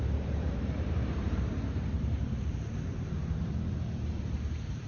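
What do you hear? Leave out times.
Wind buffeting the phone's microphone over a steady hiss of car tyres on a wet, slushy road.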